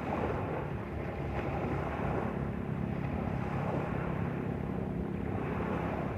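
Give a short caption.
Small motorboat under way: a steady rush of wind on the microphone and water along the hull.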